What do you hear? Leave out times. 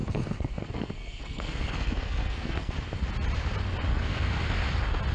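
Wind buffeting the microphone of a camera riding a zip line at speed, a steady loud rumble and hiss, with the zip-line trolley's pulleys running along the steel cable.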